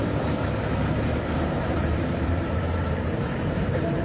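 Steady low rumble and hiss of a vehicle running, without pause or change.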